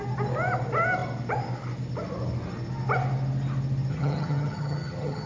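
Young Belgian Malinois puppy giving a quick run of short, high yips and whines, about five in the first second and a half and one more about three seconds in, over a steady low hum.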